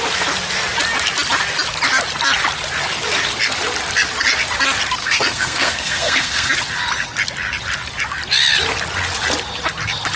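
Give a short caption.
Ducks quacking over and over, many short calls following one another in quick succession.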